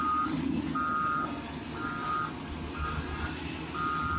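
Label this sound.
reverse alarm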